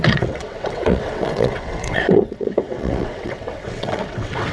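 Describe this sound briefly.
Irregular knocks and thuds aboard a small fishing boat, over a steady wash of water and wind.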